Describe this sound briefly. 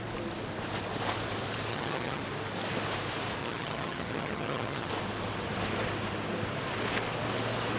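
Boat engines running with a steady low hum over a wash of churning water and waves, with wind on the microphone.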